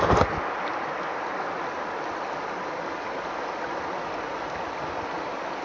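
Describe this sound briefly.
Shallow river water rushing steadily over stones and gravel bars.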